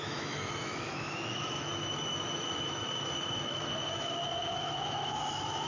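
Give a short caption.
Electric Skytrain pulling away from a station, heard from inside the car.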